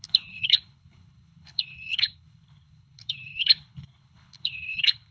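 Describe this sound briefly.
Caged ashy tailorbird (prenjak kepala merah) calling tirelessly.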